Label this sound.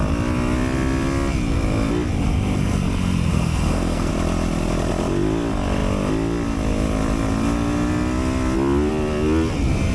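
dirt bike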